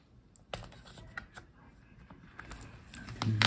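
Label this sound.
pry tool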